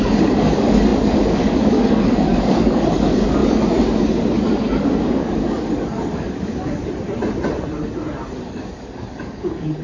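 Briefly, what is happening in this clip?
A New York City subway train running alongside the platform close by: a loud, steady rumble and clatter of wheels on the rails.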